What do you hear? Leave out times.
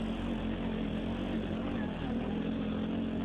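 Quad bike (ATV) engine running under throttle, climbing a slope; its steady note wavers slightly up and down.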